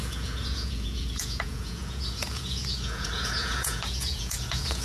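Button clicks on an ANCEL BA101 handheld battery tester: six sharp clicks in three close pairs as its keypad is pressed, over a steady low hum.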